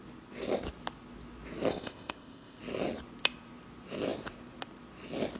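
Straight carving knife shaving a green alder spoon blank: five even slicing strokes a little over a second apart, each a soft scrape, with faint ticks between them.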